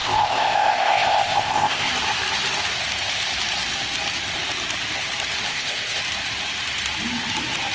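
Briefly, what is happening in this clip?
Model freight train rolling past close by.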